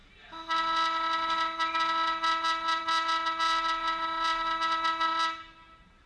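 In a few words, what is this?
horn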